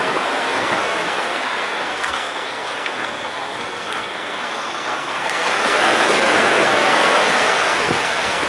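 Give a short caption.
Sea surf washing onto a sandy beach.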